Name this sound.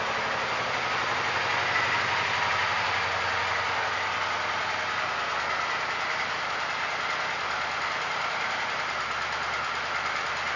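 motorcycle engine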